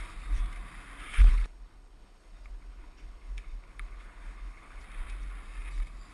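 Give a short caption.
Mountain bike descending a dirt trail, heard from a helmet camera: wind buffeting the microphone, tyres rolling on dirt and gravel, and the bike rattling, with sharp knocks over bumps.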